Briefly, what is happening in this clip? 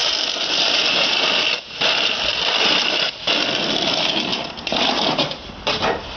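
Snow shovel blade scraping and rattling along a snowy paved path in long pushes, with two brief breaks.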